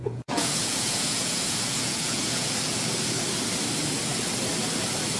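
A couple of short high squeaks, then, from under half a second in, a loud, steady, even hiss that starts abruptly.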